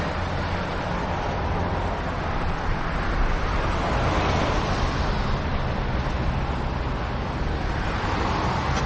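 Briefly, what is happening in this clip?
Truck engine running and tyre and road noise, heard from inside the cab while driving on a highway.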